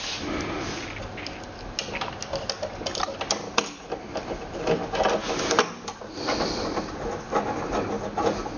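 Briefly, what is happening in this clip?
A hand tool turning a screw into a TV mount bracket on the back of a flat-screen TV: a steady run of small clicks and scraping.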